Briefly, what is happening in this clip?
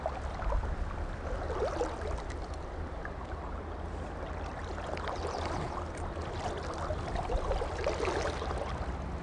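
Steady rush of a fast-flowing river over a riffle, with a low rumble underneath.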